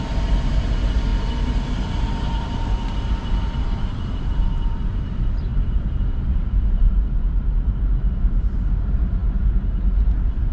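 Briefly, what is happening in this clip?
Car running and driving, heard from inside the cabin as a steady low engine and road rumble.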